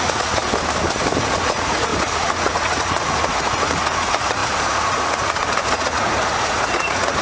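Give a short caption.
Steady running noise of a minimum-gauge passenger train heard from inside a coach: wheels rumbling and rattling over the rails.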